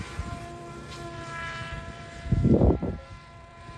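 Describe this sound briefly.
Electric RC helicopter in flight, its rotor and motor whine fading as it flies farther off.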